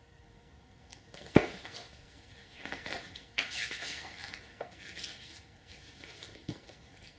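Large paper wall calendar being handled and its page turned: a sharp tap about one and a half seconds in, then irregular rustling and crinkling of the paper that tails off.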